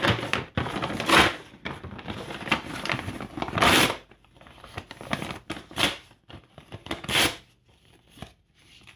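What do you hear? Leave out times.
Paper being torn by hand, with irregular rips and rustling as sheets of old documents, receipts and newspaper are handled and sorted.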